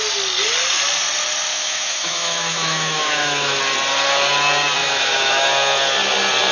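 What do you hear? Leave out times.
Electric angle grinder cutting through a plastic car bumper, its whine wavering in pitch with the load.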